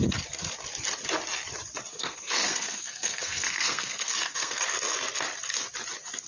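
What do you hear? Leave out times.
Cardboard packaging and packing tape being torn and pulled apart by hand.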